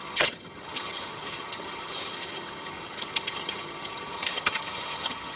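A pneumatic nail gun fastening cedar wall shingles: one sharp shot about half a second in. After it comes the light clatter and rustle of shingles being handled, with a few faint clicks.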